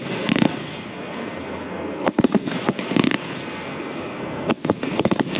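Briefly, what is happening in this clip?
A 218-shot "Master Party" firework cake firing.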